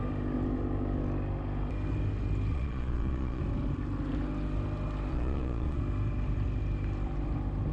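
Boat motor running steadily at trolling speed: a continuous, even engine drone.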